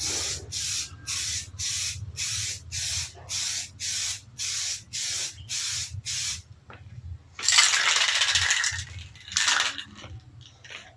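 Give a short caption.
Aerosol spray-paint can being shaken.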